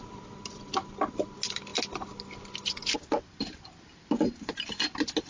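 Scattered faint clicks and clinks of a garbage disposal's metal mounting flange and plastic mounting ring being handled and fitted together by hand.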